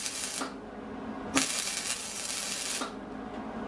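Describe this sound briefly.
Wire-feed welder welding an angle-iron bracket onto a steel go-kart frame.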